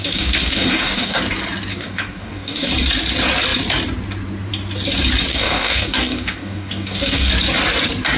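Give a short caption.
Homemade magnet-assisted bicycle drive mechanism running.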